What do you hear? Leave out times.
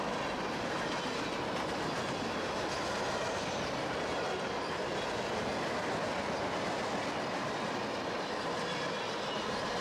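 Freight train cars rolling past at close range: steady wheel-on-rail noise with clickety-clack over the rail joints.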